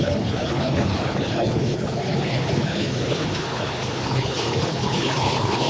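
Street ambience: indistinct voices over a steady noise of motorbikes and other vehicle traffic.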